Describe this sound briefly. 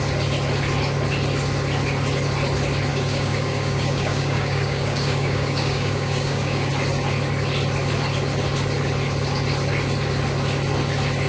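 A steady low hum with a faint watery hiss from aquarium air pumps and filters running.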